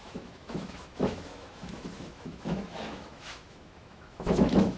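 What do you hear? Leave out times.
Hands handling a chair seat and a sheet of upholstery material being fitted over it.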